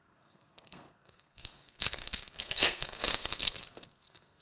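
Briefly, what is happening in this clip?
Foil wrapper of a Select AFL Legacy trading-card pack being torn open and crinkled by hand.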